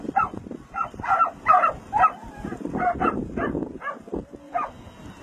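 Herding dogs barking, a dozen or so short barks in quick runs, the last about four and a half seconds in.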